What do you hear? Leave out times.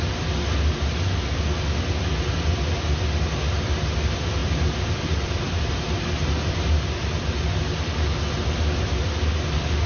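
Gas-fired Middleby Marshall conveyor pizza oven running with its burner lit and blower fan on: a steady, loud, low rumble as the oven heats up toward its set point.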